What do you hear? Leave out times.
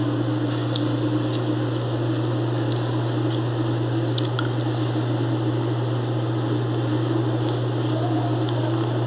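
A steady low machine hum runs throughout, unchanging in level, with a few faint clicks scattered through it.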